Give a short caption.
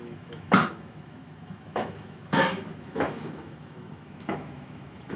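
Brass test sieves being knocked and tapped by hand.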